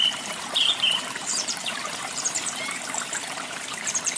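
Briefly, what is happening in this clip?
Stream water trickling and running steadily, with short high bird chirps coming in small clusters several times.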